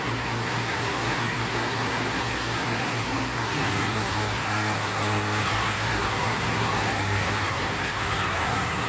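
Diesel tractor engines of an Eicher 5660 and a John Deere running hard under heavy load in deep mud. The engine note shifts about three and a half seconds in.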